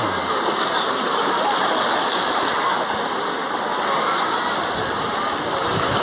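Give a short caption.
Busy seaside beach ambience: small waves lapping and splashing in shallow water, mixed with the distant, indistinct voices of many bathers.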